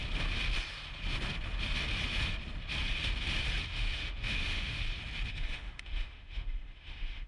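Wind buffeting the camera's microphone: a steady low rumble with a hiss on top that eases about five and a half seconds in.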